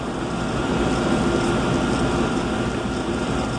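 Ballpoint pen writing on a lined paper notepad: faint, soft scratching, slightly louder in the middle, over low room hum.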